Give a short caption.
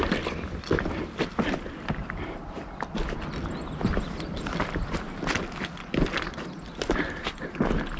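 Footsteps of a person walking through dry grass and over rocky ground, a steady run of small crackles and scuffs.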